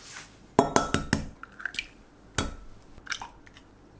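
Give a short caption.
Food-prep handling sounds: scattered knocks, taps and clicks of ingredients and utensils against a wooden cutting board and a glass measuring jug.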